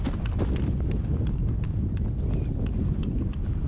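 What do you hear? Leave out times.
Wind buffeting the microphone in a steady rumble, with a dog's irregular splashing steps through shallow river water.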